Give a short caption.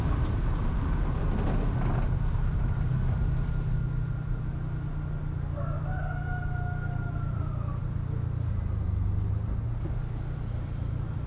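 Steady low rumble of a vehicle running.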